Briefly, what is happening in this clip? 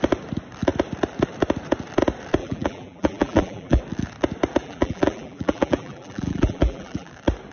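Aerial fireworks going off in quick succession: repeated launch thumps and bangs of bursting shells, with crackling between them.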